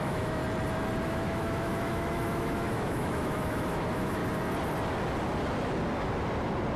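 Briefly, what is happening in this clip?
Wind rushing loudly over a motorcycle rider's helmet camera at highway speed, with the sport bike's engine running underneath, its pitch climbing slowly.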